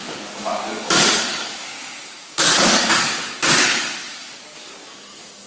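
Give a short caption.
Gloved strikes smacking into held training pads, about seven sharp hits in uneven spacing, some in quick pairs, each ringing on briefly in an echoing room.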